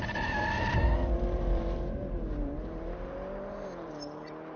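Car tyres squealing in a burnout over a loud engine, then the engine revving up and down as it fades away. A few short, high glitchy effect clicks about four seconds in.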